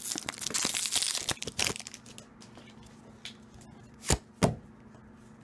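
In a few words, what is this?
foil wrapper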